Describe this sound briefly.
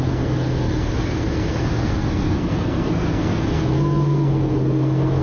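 200 hp Mercury outboard running a Cobia 237 center-console boat under way. The engine note repeatedly rises and drops back over a steady rushing noise.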